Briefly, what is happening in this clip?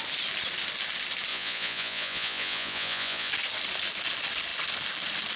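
Waterfall splashing steadily: an even, bright rush of falling water.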